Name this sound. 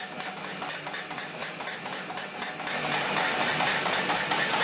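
power hammer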